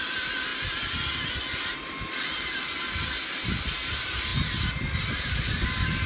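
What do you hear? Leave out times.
Wall-climbing RC toy car's suction fan running with a steady whirring hiss, its pitch wavering a little as the car drives, over irregular low rumbling.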